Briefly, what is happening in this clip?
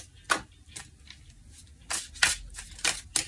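A deck of tarot cards shuffled hand to hand.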